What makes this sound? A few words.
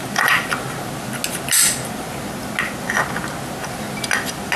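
metal parts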